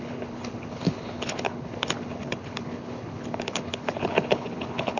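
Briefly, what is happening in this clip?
Metal tweezers picking and scratching at the sticky side of silver duct tape on a stone countertop: scattered light clicks and scratches, with a faint steady hum underneath.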